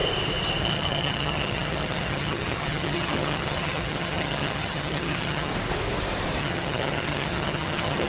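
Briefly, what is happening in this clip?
Steady rain pattering, with a low rumble underneath.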